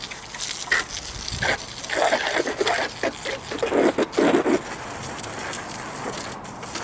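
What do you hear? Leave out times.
Garden hose spray hitting a WHILL Ri mobility scooter: a steady hiss of water with crackling spatter on the seat and body, and a few louder splashing bursts along the way.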